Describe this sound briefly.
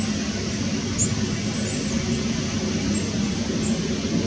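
Steady hiss of thunderstorm rain on foliage.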